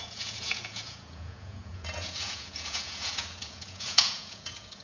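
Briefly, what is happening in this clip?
Crisp sugar-coated fried banana chips clattering onto a ceramic plate and being moved with chopsticks: a run of irregular light clicks and clinks.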